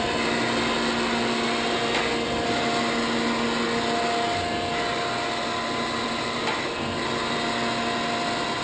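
A Gallmeyer & Livingston Grand Rapids Model 560 surface grinder running: a steady hum from its motors and hydraulic drive, with a few faint clicks.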